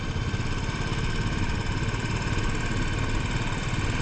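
Royal Enfield Bullet 500's single-cylinder engine running steadily at cruising speed, its firing strokes an even, rapid thump, over a steady hiss.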